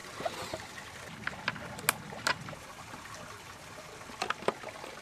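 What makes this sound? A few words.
skateboard hardware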